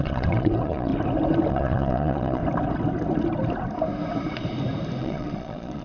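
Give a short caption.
Scuba regulator breathing heard underwater through the camera housing.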